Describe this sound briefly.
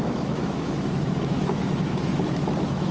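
Pratt & Whitney R-1340 nine-cylinder radial engines of North American Harvard (T-6/SNJ) trainers running steadily on the ground, the nearest propeller spinning.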